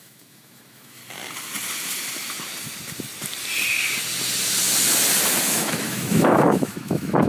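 A rushing hiss of wind and snow that builds from about a second in, during a car-towed paraglider launch on skis, with a loud gusty blast near the end.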